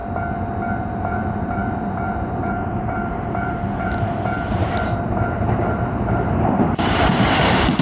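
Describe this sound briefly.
Japanese railway level-crossing warning bell ringing steadily.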